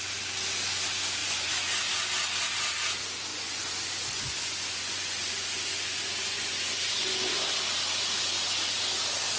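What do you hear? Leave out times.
Model trains running on a layout.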